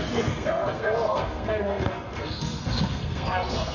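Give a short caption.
A basketball dribbled on a hardwood gym floor, bouncing repeatedly during a one-on-one game.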